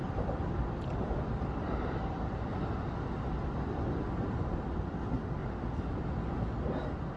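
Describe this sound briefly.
Kintetsu express electric train running at speed, heard from inside the leading car: a steady rumble of wheels on the rails.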